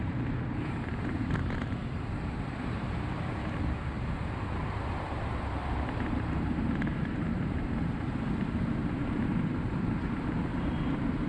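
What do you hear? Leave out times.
Road traffic heard from a moving action camera: a steady rush of wind on the microphone over the hum of engines from jeepneys, motorcycles and cars.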